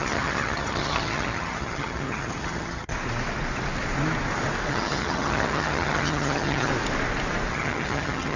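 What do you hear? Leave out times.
Audience applauding steadily.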